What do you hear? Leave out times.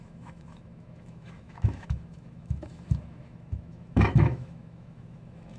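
Knife cutting and scraping along a bluefin tuna collar on a cloth-covered cutting board, with scattered light clicks.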